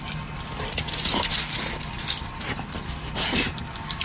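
Metal tag and leash clip on a dog's collar jingling as the dog moves about, louder from about a second in.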